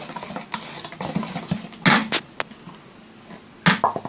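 Wire whisk stirring thick cake batter in a plastic bowl, soft scraping with a few sharp knocks about two seconds in and again near the end.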